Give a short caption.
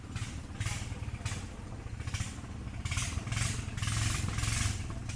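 A small river boat's motor running steadily with a low hum.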